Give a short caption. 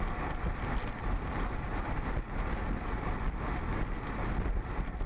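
Steady wind rushing over the microphone of a camera riding on a road bike, mixed with road noise.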